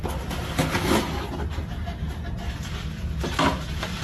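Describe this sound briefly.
Cardboard box and plastic-bagged contents being handled as the box is opened: rustling and a few short knocks.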